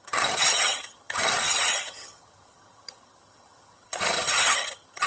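McCulloch Silver Eagle two-stroke engine being pull-started four times, in two pairs, each pull a short whir of the recoil starter as the engine turns over without firing. It won't catch because its ignition switch is off; the choke is on.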